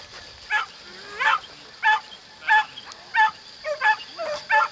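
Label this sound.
dog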